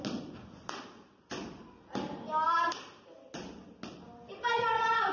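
Several sharp knocks of a ball being struck by a wooden cricket bat and bouncing off the floor and walls in a room during indoor cricket, the loudest about a second in.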